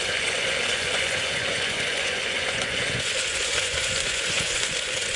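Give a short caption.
Diced rabbit frying in oil in a steel billy can on a wood gas stove.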